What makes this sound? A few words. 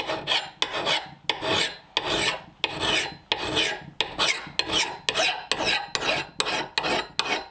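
file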